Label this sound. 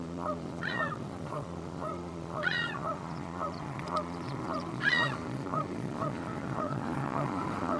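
goose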